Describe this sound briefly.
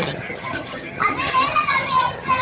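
Children's high-pitched voices calling out and chattering excitedly as they play.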